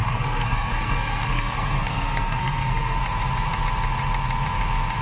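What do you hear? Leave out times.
Gyroplane engine and propeller running steadily.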